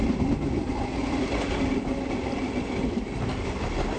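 Rovos Rail passenger train running along the track at about 60 km/h, heard from its open observation deck: a steady rumble of wheels and carriage with air rushing past.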